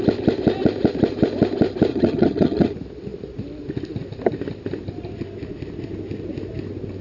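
Airsoft rifle firing a steady string of shots, about six or seven a second, that stops abruptly about two and a half seconds in.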